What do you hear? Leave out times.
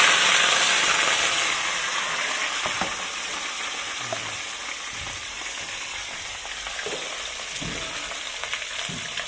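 Tilapia pieces frying in hot oil in a pan.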